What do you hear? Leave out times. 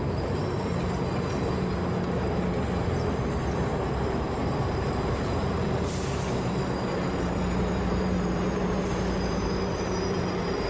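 GO Transit bilevel passenger train rolling slowly over curved station track, its steel wheels squealing in thin steady high tones over a continuous rumble.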